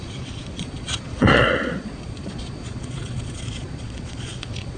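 A sharp click about a second in. Later, faint scraping as a dull folding-knife blade is drawn across arm hair in a shave test.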